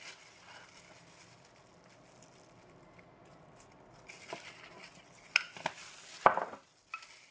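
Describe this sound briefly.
Kitchen handling noises: scattered sharp knocks and clinks of bowls and utensils on the counter.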